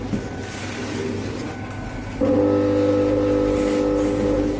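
Snack packaging machine running. About halfway through, a loud, steady hum of several tones sets in suddenly.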